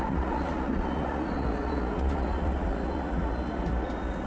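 Oslo tram running along the track, heard from inside the driver's cab: a steady low rumble of the car and its wheels on the rails, with a few faint knocks.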